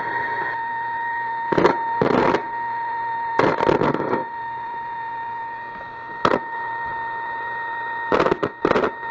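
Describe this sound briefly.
Vintage Cariole shortwave radio's speaker hissing with static while it is tuned across its air/weather band.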